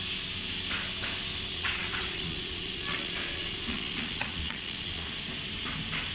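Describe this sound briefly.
Panel edge milling and sanding machine running: a steady motor hum under a loud hiss, with whining tones that come and go.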